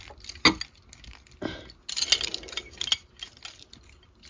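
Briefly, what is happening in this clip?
Plastic parts of a brick-built Transformer figure clicking and rattling as hands flip its limbs around.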